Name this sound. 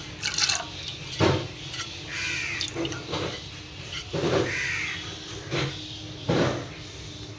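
crow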